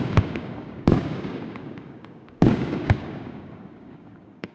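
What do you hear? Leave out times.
Fireworks display with aerial shells bursting overhead. After a brief lull.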